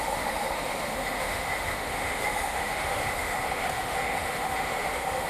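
Electric motor and gearbox of a 1/10-scale RC crawler whining steadily as it drives through grass.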